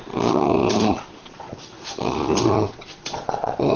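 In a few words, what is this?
dog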